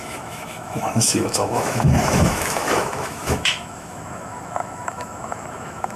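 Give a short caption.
Knocks, bumps and handling noise from a person climbing up into an old building's wooden attic, with the camera jostled.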